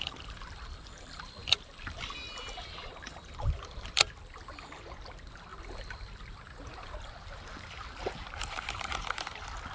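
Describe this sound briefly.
Steady rush of water flowing through a small channel, with a few sharp clicks of fishing tackle being handled.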